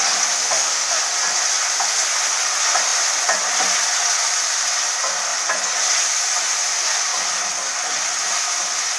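Onions and sweet peppers sizzling as they sauté in a metal pot, being stirred with a wooden spoon, with light irregular taps of the spoon against the pot.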